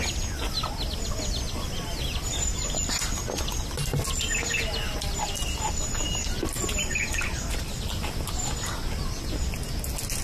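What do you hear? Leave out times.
Chickens clucking now and then, with small birds chirping in short high notes, over scattered faint clicks and taps.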